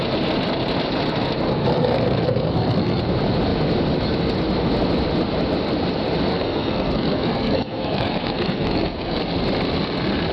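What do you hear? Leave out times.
Automatic car wash heard from inside the car: water spray and wash equipment beating on the windshield and body, a loud, steady rush.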